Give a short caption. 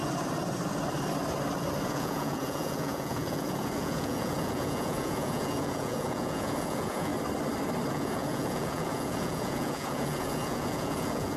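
Helicopter running steadily and loudly, its engine and rotor noise unbroken throughout.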